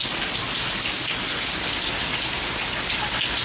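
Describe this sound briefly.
A heavy downpour of rain: a steady, dense hiss with many separate drops striking close by.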